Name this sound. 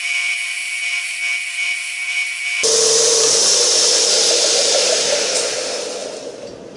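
belt grinder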